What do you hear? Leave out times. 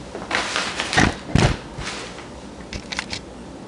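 Handling noise.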